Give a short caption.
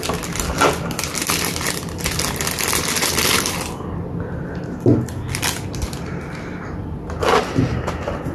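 Clear plastic blister packaging and a plastic bag crinkling and crackling as a Nendoroid figure is unpacked by hand. The sound comes in two longer bursts with quieter pauses between.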